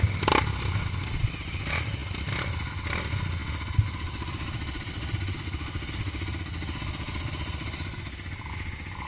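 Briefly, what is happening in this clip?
Dirt bike engines running, the revs rising and falling in places, over a steady low rumble. Sharp knocks and clatter come as the bikes move over the rough trail.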